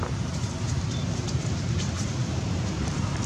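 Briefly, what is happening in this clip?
Steady low outdoor rumble under a constant hiss.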